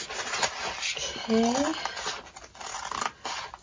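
Scissors cutting along the edge of a diamond painting canvas, a faint run of snips and rasping cuts.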